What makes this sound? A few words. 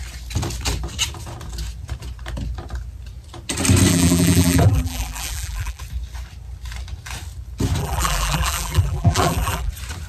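sewing machine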